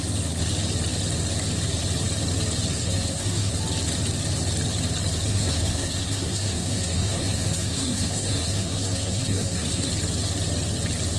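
Steady hum and hiss of a lit gas stove burner under a wok of heating oil, unchanging throughout.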